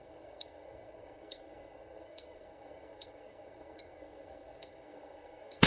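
Bench power supply's cooling fan running with a steady hum, while a light tick repeats evenly, a little faster than once a second, six times.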